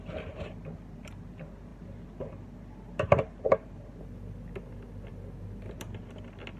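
Hard plastic clicks and knocks as a wall fan's motor housing is handled and its parts fitted together, with three sharp knocks about three seconds in.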